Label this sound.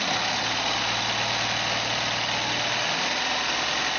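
sewing machine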